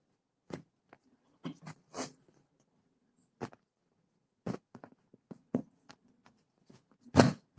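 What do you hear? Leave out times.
Hands slapping and pressing a stack of freshly cooked parottas to loosen their flaky layers: a series of dull slaps at irregular intervals, some in quick pairs.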